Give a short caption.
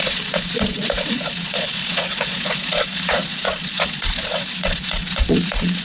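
Garlic rice frying and sizzling in a hot frying pan.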